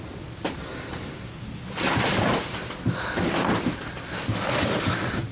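Bedclothes rustling in three or four loud swishes as a person turns over in bed, with a few sharp clicks, one near the end.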